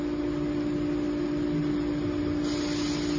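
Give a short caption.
ANCA MX7 Linear CNC tool and cutter grinder running with a steady two-tone hum while its axes are jogged.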